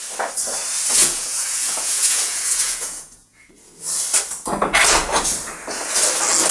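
Wooden front door being opened: a few soft clicks, a brief hush, then the lock and handle clatter loudly about four and a half seconds in as the door is unlatched and swung open.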